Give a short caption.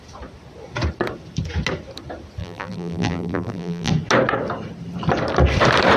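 A cat and a fox scuffling in play on a sheet-metal-topped wooden box: paws and claws click and scrabble on the metal.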